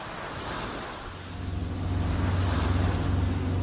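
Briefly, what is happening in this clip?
Ocean surf.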